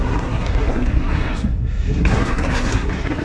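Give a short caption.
Mountain bike riding fast down a dirt downhill trail: wind buffeting the microphone, low rumble from the tyres, and the bike rattling over rough ground.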